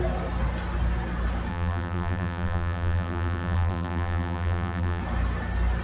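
Room tone: a steady low electrical hum with faint hiss, and no distinct sounds.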